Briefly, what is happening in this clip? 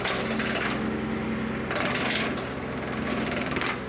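John Deere 250 skid steer working an Ambusher brush cutter into thick brush.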